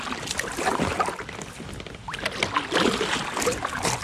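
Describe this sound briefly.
Kayak paddle dipping into calm river water, making irregular small splashes and drips.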